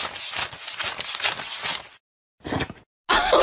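Paper banknotes being counted by hand: a quick, irregular run of crisp paper flicks that stops about one and a half seconds in. A louder voice-like sound starts near the end.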